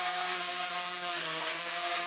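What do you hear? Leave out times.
DJI Phantom 3 Advanced quadcopter hovering, its four motors and propellers giving a steady, many-toned buzz while carrying the added weight of a strapped-on flashlight.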